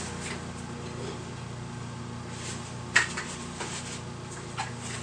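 Light knocks and clatter of tools and a tube of sealant being picked up and handled on a workbench, with one sharper click about three seconds in, over a steady low hum.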